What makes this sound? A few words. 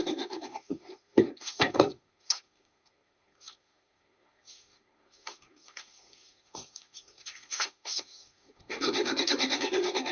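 glue applicator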